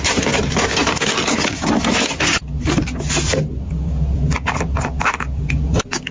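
Tissue paper rustling and crinkling as hands fold it back in a cosmetics gift box, dense for the first few seconds, then a few shorter, lighter rustles as the cream jar is lifted out and handled.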